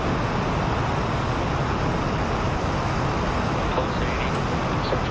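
NASA Space Launch System five-segment solid rocket booster burning in a static test firing, a steady, unbroken noise heaviest in the bass.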